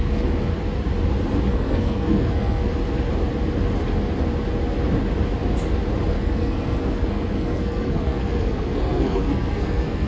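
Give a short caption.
Inside a JR West 113 series electric train car running at speed.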